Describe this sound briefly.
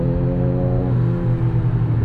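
Sport motorcycle engine pulling through the gears at highway speed. Its pitch climbs steadily and drops back at each upshift, again and again.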